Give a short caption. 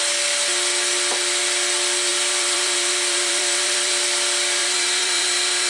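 Router spinning a bearing-guided pattern bit in a router table.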